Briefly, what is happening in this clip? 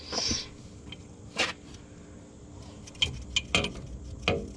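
Light metallic clicks and knocks, several in a row at uneven spacing, as a new gas-charged shock absorber is worked by hand into its lower mount, over a faint low steady hum.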